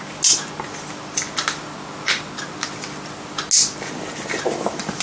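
Sharp clicks and taps of small tools being handled and set down on a workbench during soldering work, four distinct ones with fainter ticks between, the loudest just before three and a half seconds in, over a faint steady hum.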